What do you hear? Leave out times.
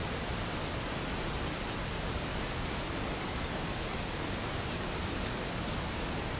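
Steady pink noise.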